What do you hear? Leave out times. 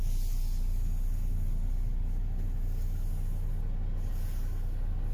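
MAN TGX 26.440's six-cylinder diesel idling in neutral, heard from inside the cab as a steady low hum.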